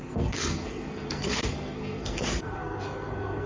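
Cleaver chopping dried tofu skin on a wooden cutting board: three sharp chops about a second apart, each with a lighter tap just before it. After them comes a steady low background hum with a faint steady tone.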